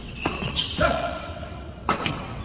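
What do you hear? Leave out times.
Badminton rally in a sports hall.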